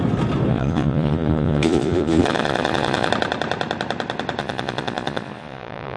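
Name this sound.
helicopter cannon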